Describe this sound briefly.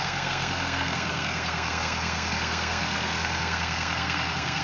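Boom truck's engine running steadily while it powers the truck-mounted crane, its low hum shifting in pitch a few times as the boom works.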